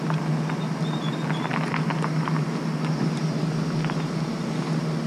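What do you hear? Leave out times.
Van engine running steadily at low speed as it backs a boat trailer down a launch ramp, a steady hum with faint small ticks.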